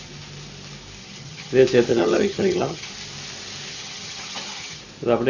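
Chopped flat beans sizzling as they fry in oil in a wok. The sizzle grows louder about one and a half seconds in and drops off sharply near the end.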